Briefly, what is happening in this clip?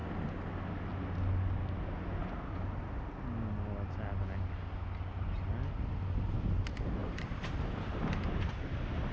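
Wind rushing over an action camera's microphone on a moving bicycle.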